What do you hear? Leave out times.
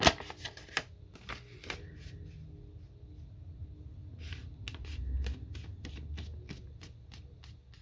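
Squares of thin origami paper being handled and folded diagonally in half, with crisp rustling and many small ticks and crackles as the sheets flex and the creases are pressed.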